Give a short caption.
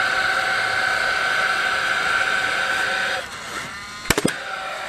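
Paslode cordless gas framing nailer driving 3-inch ring-shank nails through a rim joist into treated 2x6 floor joists.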